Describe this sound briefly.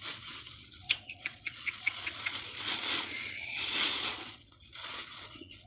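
Rustling and clicking handling noise as a scissor-arm microphone boom stand and its cable are handled and flexed.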